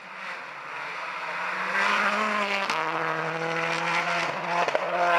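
Subaru Impreza rally car at full speed on a gravel stage, its engine note climbing and growing louder as it approaches. There is a sharp upshift about two and a half seconds in as it passes, then it pulls away on a steady note over the hiss of gravel. The sound cuts off suddenly at the end.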